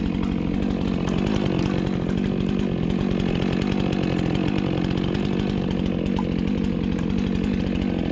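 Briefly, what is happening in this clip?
Stihl MS 400 C chainsaw at full throttle.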